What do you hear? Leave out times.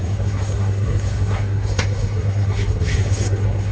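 A steady low hum, with faint soft scrapes and squishes of a gloved hand working flour and water into pizza dough in a glass bowl.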